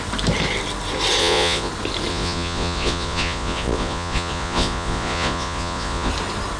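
Close-miked chewing of a mouthful of meatballs and rice, with a few light clicks of a metal fork against the bowl.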